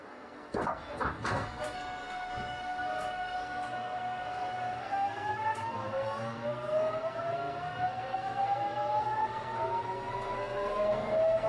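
Toshiba GTO-thyristor VVVF inverter of a JR Kyushu 813 series motor car pulling away. After three sharp clunks about half a second in, a whine holds at one pitch for a few seconds. From about four and a half seconds in it glides steadily upward in several layered tones as the train accelerates.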